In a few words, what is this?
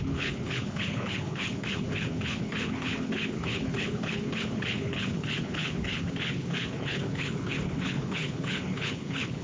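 spray bottle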